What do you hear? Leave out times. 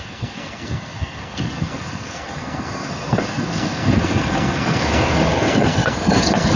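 A tram approaching and passing close by.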